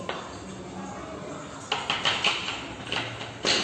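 Plastic bottle being handled: a few short crinkles and clicks about two seconds in, then one sharp click near the end as its screw cap is twisted.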